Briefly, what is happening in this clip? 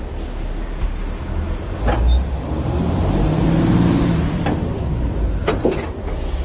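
Garbage truck engine running, rising and falling a few times.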